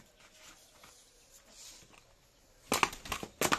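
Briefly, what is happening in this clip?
Indian game rooster flapping its wings and striking at a person's foot in territorial aggression, giving scattered sharp slaps of wings.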